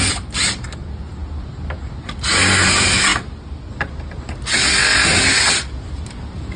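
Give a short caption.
Cordless drill with a 1/8-inch bit pre-drilling pilot holes into the storm door's hinge-side Z-bar.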